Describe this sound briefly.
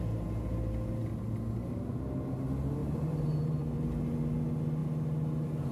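Diesel engine of a Hitachi Sumitomo crane running steadily under load as the operator works the clamshell dredging bucket, its pitch rising and falling a few times.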